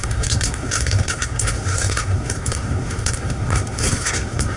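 Foil wrapper of a Pokémon trading-card booster pack crinkling and crackling as it is opened by hand. The crackles come thick and fast, then thin out after about two and a half seconds, over a steady low hum.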